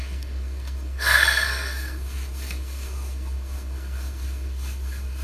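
Clothes being ironed: faint rustling of a cotton shirt under a hand iron over a steady low hum, with one short breathy hiss about a second in.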